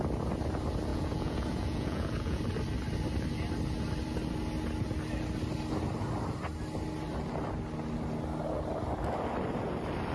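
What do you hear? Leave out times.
Speedboat motor running steadily at speed. Water rushes past the hull and wind buffets the microphone.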